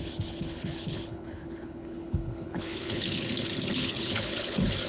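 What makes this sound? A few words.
water tap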